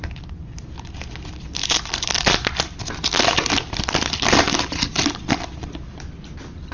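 A plastic cello wrapper on a pack of trading cards being torn open and crinkled by hand, in a burst of loud crackling tears starting about one and a half seconds in and dying down near the end.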